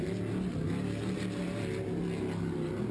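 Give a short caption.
Racing powerboat engines running at speed offshore, a loud continuous engine drone whose pitch wavers and shifts as the boats run past.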